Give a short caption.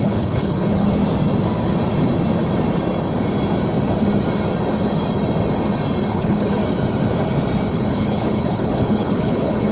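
Freight train of covered hopper cars rolling steadily through a grade crossing, with the continuous rumble and rattle of the wheels on the rails. The crossing bell rings steadily over it.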